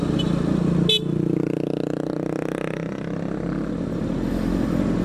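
Motorcycle engine running under the rider, heard from the helmet camera. About a second in the note drops suddenly with a click, then runs lower and softer as the bike slows behind traffic.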